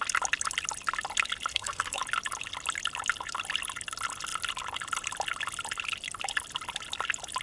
Shut-in Cascade, Belgrade, Missouri, USA - Shut-in Cascade
Recording of a small cascade in a shut-in tributary of the Black River
Missouri, United States of America